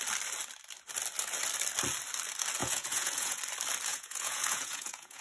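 Clear plastic packaging crinkling as small bags of diamond-painting drills are pushed back into a plastic packet, with a couple of short pauses.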